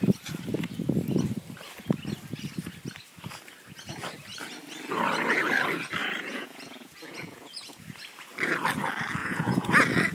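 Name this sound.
dog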